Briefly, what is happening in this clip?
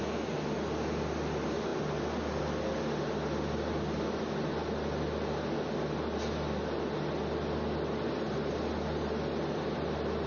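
Electric locomotive's cooling blowers and traction equipment running with a loud, steady hum.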